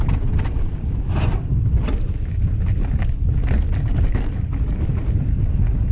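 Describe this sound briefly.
Wind buffeting the camera's microphone as a mountain bike rides down a dry dirt and rock trail, with the tyres crunching and the bike rattling in frequent clicks and knocks.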